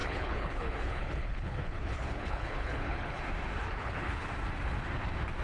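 Boeing 787-9 airliner on final approach, its jet engines a steady low rumble.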